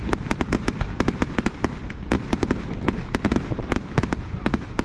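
Fireworks display: aerial shells and rockets bursting overhead in a rapid, irregular string of sharp bangs and crackles, several a second.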